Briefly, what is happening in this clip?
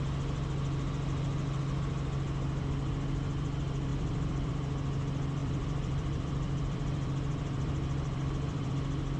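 Helicopter engine and rotor running steadily in flight: a constant loud drone with a strong low hum.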